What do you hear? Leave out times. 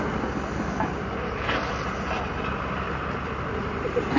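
Hydraulic excavators' diesel engines running steadily while their buckets work the track ballast.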